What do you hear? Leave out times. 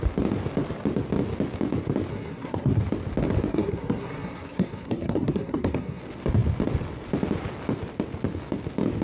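Fireworks display: aerial shells and batteries bursting in a dense, continuous barrage.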